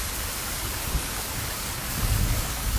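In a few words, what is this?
rain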